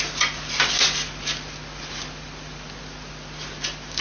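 A folded paper CD booklet being opened out and handled: a few short rustles and crinkles of paper, the sharpest about a second in, a quiet stretch, then two more near the end.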